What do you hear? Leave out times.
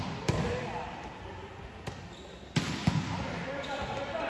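Volleyball drill in an echoing gym.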